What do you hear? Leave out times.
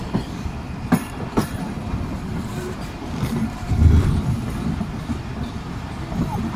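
Tezgam Express passenger coach running along the track, heard from the coach's side: a continuous low rumble with frequent clicking and knocking of the wheels over the rails.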